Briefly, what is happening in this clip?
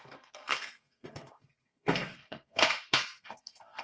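Hands opening a metal card tin and tearing open and crinkling the plastic wrapper of the pack inside.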